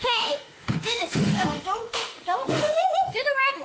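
Voices talking, with a few short dull knocks in between.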